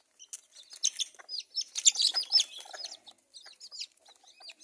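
Young chicks peeping in quick, short, high calls, busiest around two seconds in, mixed with a hen's low clucks.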